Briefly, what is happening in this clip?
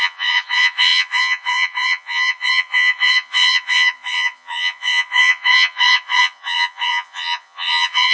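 Peregrine falcon cacking.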